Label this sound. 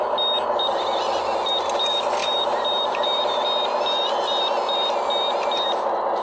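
RC sound module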